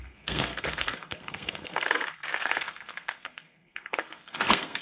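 Crinkling and rustling of a plastic packet of grated cheese as handfuls are pulled out and sprinkled over baked potatoes, in several short bursts.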